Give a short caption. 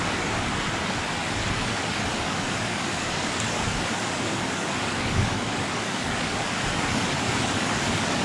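Steady rushing noise of surf breaking on a sandy beach.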